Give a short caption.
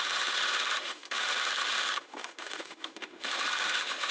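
Electric sewing machine stitching in fast runs with short pauses, topstitching through the layers along the top edge of a tote bag.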